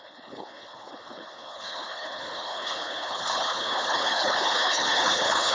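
A BNSF freight train's lead diesel locomotives approach and pass close by. The running noise of the train grows steadily louder and is at its loudest from about three and a half seconds in, as the locomotives go past.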